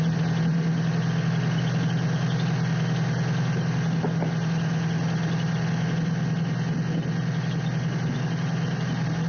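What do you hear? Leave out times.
An engine running steadily at a constant speed, making a loud, unbroken low drone, like idling.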